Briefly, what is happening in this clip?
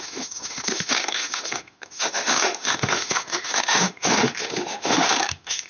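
Cardboard toy box being opened by hand and its packaging pulled out.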